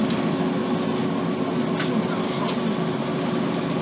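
Scania DC9 five-cylinder diesel engine of an articulated Scania OmniCity city bus running steadily at an even engine speed, a low hum with one fixed tone.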